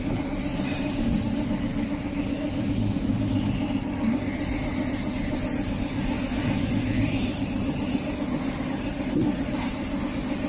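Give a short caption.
Gravity-feed air spray gun hissing steadily as it sprays a clear finish onto a wooden chair, over a steady low hum.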